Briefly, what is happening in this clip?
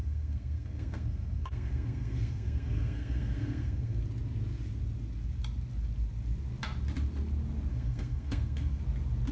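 Butter sauce sizzling and bubbling in a stainless steel frying pan, with a few clicks and scrapes of a metal ladle stirring against the pan.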